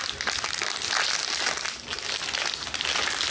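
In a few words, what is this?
plastic wrapper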